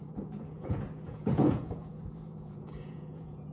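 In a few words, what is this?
cupboard door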